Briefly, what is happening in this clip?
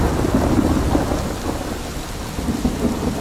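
Thunderstorm: steady rain hiss under rolling thunder.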